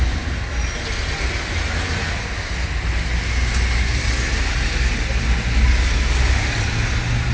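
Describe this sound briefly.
Road traffic rumbling steadily.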